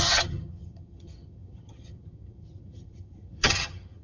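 Cordless drill spinning at speed in the slide rail's screw slot, cutting off abruptly about half a second in. Near the end a single sharp metallic clatter with a short ring, a screw dropping onto the metal slide.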